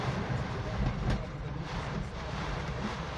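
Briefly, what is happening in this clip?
Heavy storm rain beating on a moving vehicle, heard from inside the cabin as a steady hiss over the low rumble of the engine and road.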